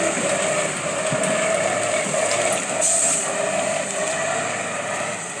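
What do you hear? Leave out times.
Cargo truck driving slowly along a muddy track.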